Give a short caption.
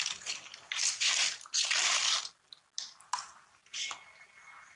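Macaques foraging on dry leaf litter.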